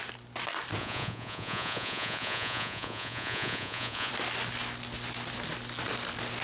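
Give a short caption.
Bubble wrap crinkling and crackling as it is pulled and worked off exhaust headers.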